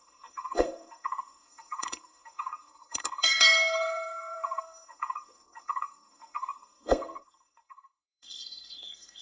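A bird chirping over and over, about two to three short chirps a second, over a steady high hiss. Several sharp clicks cut in, and a bell-like ding rings for about a second and a half, three seconds in.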